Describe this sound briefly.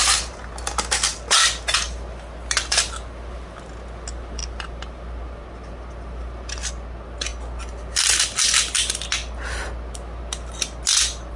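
Handling noise from a clear plastic compartment case of metal nail charms: scattered sharp plastic clicks and taps.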